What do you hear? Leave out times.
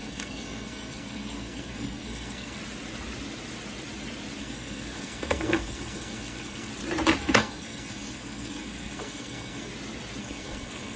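Chunks of beef brisket sizzling steadily in a frying skillet.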